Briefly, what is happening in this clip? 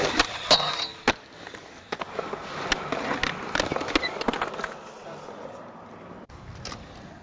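Skateboard wheels rolling over concrete at close range, loud and continuous, with frequent clacks and knocks from the boards.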